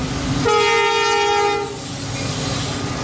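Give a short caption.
Diesel freight locomotives rumbling past, led by a Norfolk Southern SD70M.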